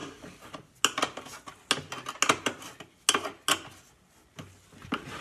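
Irregular knocks and rattles, about eight in all, from hands working at a snowblower's open fuel tank while it is being drained and rinsed out.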